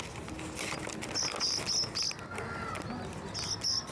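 Paper user manual rustling as it is handled and a page is turned, with scattered soft clicks. Two quick runs of short high chirps sound over it, about five chirps a little after a second in and two more near the end.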